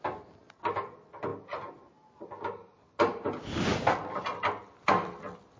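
A kitchen tandem box drawer, its front freshly fitted and adjusted, pulled out and shifted on its metal runners: a string of short sliding and knocking sounds, the loudest starting a little over two and a half seconds in.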